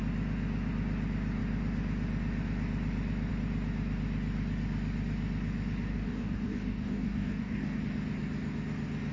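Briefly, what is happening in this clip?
Steady, loud, engine-like drone of heavy machinery running at a gold leaching plant, with a deep hum.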